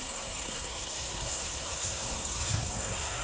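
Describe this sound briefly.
Zipline trolley pulleys running along a steel cable with a steady whir and wind rushing on the microphone.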